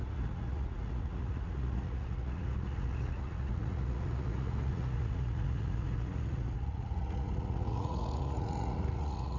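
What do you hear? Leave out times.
Classic British motorcycle engine running under way, heard from the saddle.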